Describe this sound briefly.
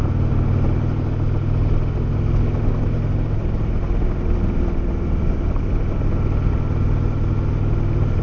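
Harley-Davidson Road King's V-twin engine running under way.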